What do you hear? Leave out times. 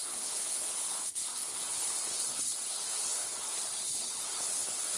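Vevor HVLP gravity-feed spray gun spraying lacquer primer surfacer.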